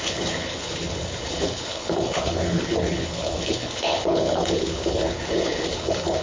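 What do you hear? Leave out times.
Wooden spoon stirring beans in freshly added boiling water inside an aluminium pressure cooker, with a few sharp knocks of the spoon against the pot's side.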